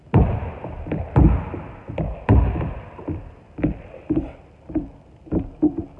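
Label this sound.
basketball bounce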